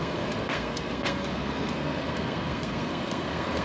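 Steady street background noise, with two sharp knocks about half a second apart about a second in, the first the louder.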